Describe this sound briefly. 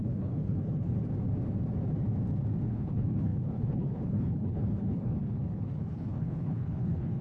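Steady cabin noise of a Boeing 777-200ER in cruise: a continuous low rumble of engines and airflow with a softer hiss above it.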